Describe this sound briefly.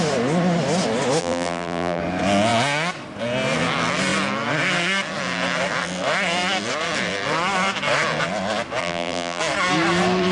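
Motocross motorcycle engine revving hard as the bike is ridden over the dirt track, its pitch rising and falling again and again through throttle and gear changes.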